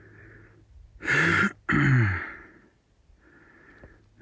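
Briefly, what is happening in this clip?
A man's breathing.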